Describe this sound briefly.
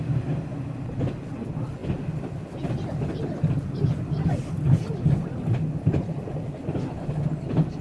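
A diesel passenger train running along the line, heard from inside the carriage. A steady low engine drone mixes with irregular clatter and knocks from the wheels and rail joints.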